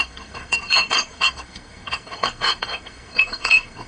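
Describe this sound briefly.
Metal clinking as the metal feed screw is fitted into the cast-iron body of an antique Universal food chopper.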